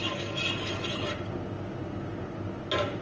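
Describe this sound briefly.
Wire whisk stirring thick béchamel sauce in a steel pot.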